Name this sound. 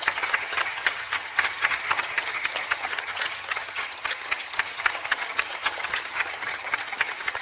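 audience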